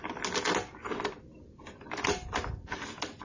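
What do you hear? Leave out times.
Cardboard packet of slate pencils being torn open and handled, with repeated scratchy rustles and sharp clicks as the slate pencils are taken out and set down on a plate.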